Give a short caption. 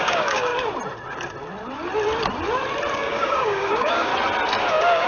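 Electric motor and gear whine of an RC scale crawler driven in three throttle bursts. The pitch rises as it speeds up and falls as it slows.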